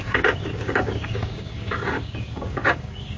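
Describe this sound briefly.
Irregular small clicks, taps and rattles of plastic and metal as the plastic glide sliders and clips are worked onto the ball-joint ends of a BMW E36 window regulator inside the door.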